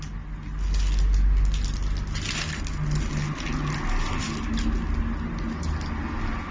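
A crinkly plastic packet shaken and squeezed in the hand, crackling and rattling in quick irregular clicks, with a low rumble underneath that is loudest about half a second in.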